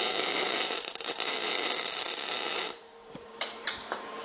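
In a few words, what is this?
welding arc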